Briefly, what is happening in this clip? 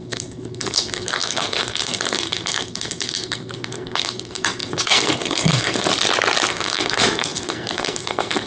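Foil wrapper of a One Piece card game booster pack crinkling and crackling as it is twisted and torn open by hand.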